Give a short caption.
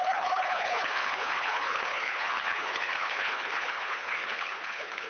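Audience applauding.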